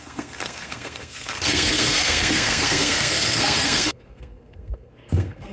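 Dry mortar mix pouring out of a paper bag into a plastic bucket, then a cordless drill with a mixing paddle running steadily in the bucket for about two and a half seconds before cutting off suddenly. A single thump comes near the end.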